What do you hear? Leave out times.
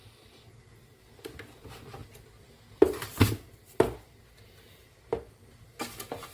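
Kitchenware clatter: a metal couscoussier steamer basket and utensils knocking against a bowl several times.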